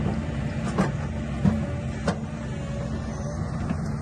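2014 Caterpillar 316EL crawler excavator running steadily as its arm and bucket are worked, with three sharp knocks between about one and two and a half seconds in.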